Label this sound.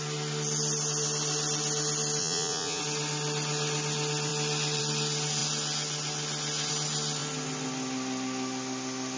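belt grinder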